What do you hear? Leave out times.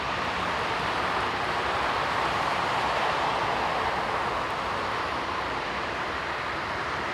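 Airbus A380's four Rolls-Royce Trent 970 turbofans running at taxi power, a steady jet whoosh as the airliner turns onto the runway.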